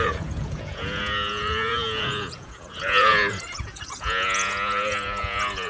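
African buffalo bawling in distress, four drawn-out, wavering calls, the third one short.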